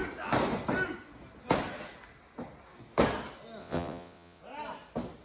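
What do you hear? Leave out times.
Wrestlers' bodies hitting the canvas mat of a wrestling ring in a series of sharp thuds and slams, spaced irregularly, with grunting voices between the impacts.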